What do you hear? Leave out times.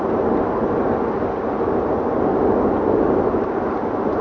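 Steady cabin noise of a BMW 520d F10 driving at expressway speed: tyre and road noise mixed with the hum of its four-cylinder turbodiesel, heard from inside the car.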